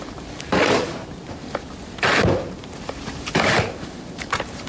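Snow shovel scooping and scraping through deep fresh snow: three short crunching strokes about a second and a half apart, the middle one the loudest and sharpest.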